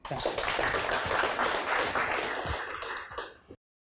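Audience applauding: a dense patter of many hands clapping that starts suddenly, fades and is cut off abruptly shortly before the end.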